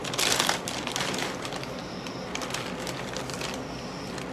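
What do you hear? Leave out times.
A clear plastic bag of cereal crinkling as it is handled and pulled open.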